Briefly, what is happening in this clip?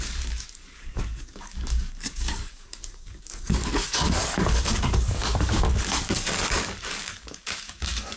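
Packing tape being slit and torn off a cardboard box, with rustling and knocks as the cardboard flaps are opened.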